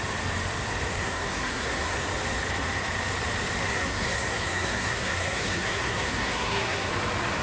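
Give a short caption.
Tennant 5700 36-volt walk-behind floor scrubber running: a steady whir of its electric vacuum and scrub-brush motors as it picks up water from the floor.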